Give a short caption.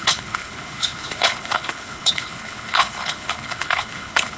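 Crows pecking at peanuts and dry cat food in a feeding dish.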